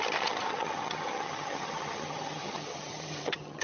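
Steady hum of a car cabin: the engine and ventilation fan running. There are a few rustles and clicks in the first half-second and two short clicks near the end, and the hum slowly fades.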